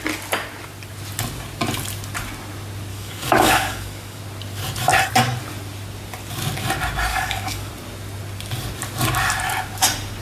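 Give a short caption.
Metal chopsticks and a spoon clinking and scraping against a ceramic bowl as noodles are lifted and mixed, in scattered sharp knocks and clinks.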